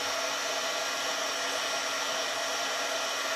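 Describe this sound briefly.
DeWalt heat gun running steadily, its fan blowing hot air with a constant whir and a few steady tones. A Kydex sheet is held at its nozzle to soften it for folding.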